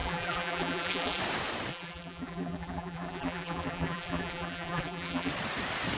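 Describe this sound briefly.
Small sea waves breaking and washing up on a sandy shore.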